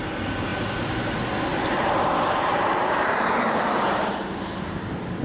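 Diesel freight locomotive approaching slowly, its engine running with a steady low hum. About halfway through, a broad rushing noise swells, then fades.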